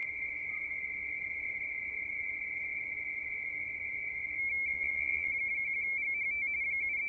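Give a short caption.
Radioteletype (RTTY) signal from an Icom IC-7600 transceiver's speaker: a high, steady warbling tone as the 170 Hz-shift two-tone signal keys between its mark and space notes, carrying text that the rig decodes on screen.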